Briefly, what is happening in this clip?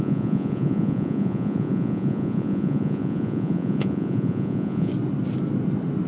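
Airbus A330-200 jet engines heard from inside the cabin, spooling up for takeoff.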